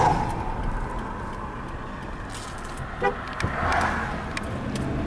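Ford F-150 pickup heard from inside the cab while driving: steady low engine and road rumble. A short loud tone sounds right at the start.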